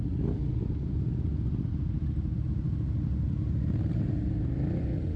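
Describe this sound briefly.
Motorcycle engines idling and running at low speed close by, a heavy low rumble throughout.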